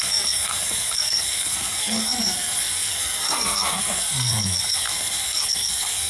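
Mouth sounds of a man eating rice and curry by hand: chewing, a short slurp about three and a half seconds in, and a few low murmurs that fall in pitch. Behind them, crickets chirp steadily in quick groups of four or five pulses.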